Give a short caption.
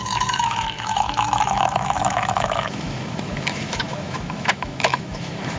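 Coffee poured from a glass carafe into a mug.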